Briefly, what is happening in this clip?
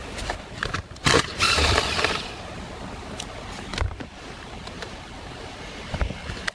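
Wind buffeting the microphone in irregular gusts, with several louder surges and brief dropouts.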